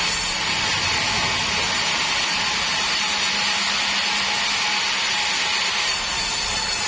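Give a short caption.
Sawmill band saw running steadily and cutting lengthwise through a large log, slicing off planks.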